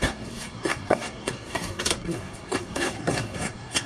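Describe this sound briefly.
Bricklayer's trowel scraping and tapping through wet mortar on a concrete slab.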